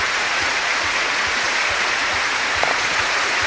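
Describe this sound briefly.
Steady rushing of a mountain stream.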